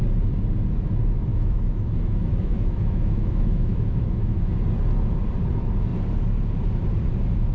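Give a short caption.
A car driving along, with steady low road and engine rumble.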